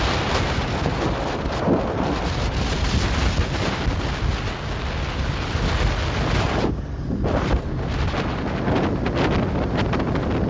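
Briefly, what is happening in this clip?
Wind buffeting the microphone of a moving motorcycle, with a steady low engine and road rumble underneath.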